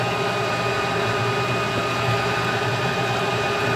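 Stand mixer's motor running steadily as it beats butter-cookie batter in a large stainless-steel bowl, an even hum with a few constant tones.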